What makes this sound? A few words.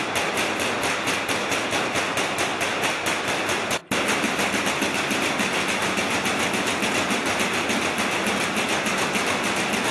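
metal cage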